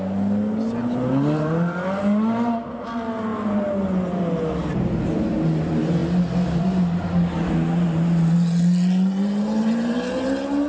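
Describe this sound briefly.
Supercar engines revving hard as cars accelerate out of a tight hairpin one after another, the engine notes rising in pitch and breaking off in several quick upshifts.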